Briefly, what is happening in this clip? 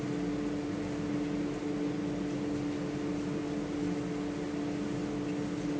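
Steady hum of a running fan motor, with a constant low tone.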